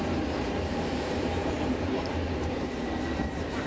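A32 tram running along the track, heard from inside the car: a steady low rumble of wheels and running gear with a faint steady high whine above it.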